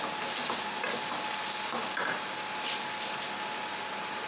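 Chopped onions and whole spices sizzling in hot oil in a metal pot while a wooden spoon stirs them, knocking against the pot a few times about one and two seconds in.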